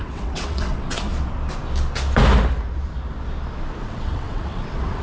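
A metal door being pushed open, with light clicks and rattles and one loud bang about two and a half seconds in, over a low steady rumble.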